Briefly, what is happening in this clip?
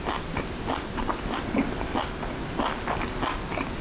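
A person chewing crunchy food close to the microphone.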